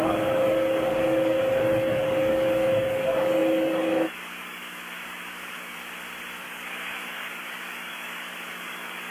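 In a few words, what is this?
audio static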